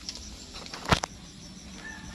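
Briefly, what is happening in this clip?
A rooster crowing faintly.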